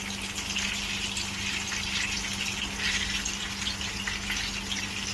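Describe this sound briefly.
Potato-pancake batter sizzling faintly in hot sunflower oil and butter in a frying pan as spoonfuls are laid in, with scattered small crackles of spitting oil. A steady low hum runs underneath.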